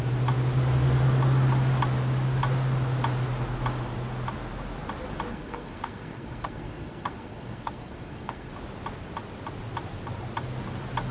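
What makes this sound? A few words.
turn signal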